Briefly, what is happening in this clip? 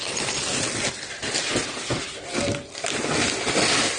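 Thin clear plastic bag crinkling and rustling as it is handled, in irregular bursts.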